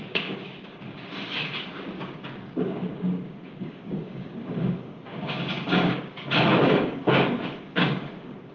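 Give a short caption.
Sheets of paper being handled and pulled apart.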